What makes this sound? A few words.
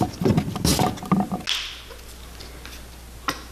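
shoe brush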